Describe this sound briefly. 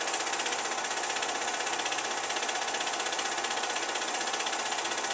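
Film projector running, a steady mechanical clatter and whirr from the film transport.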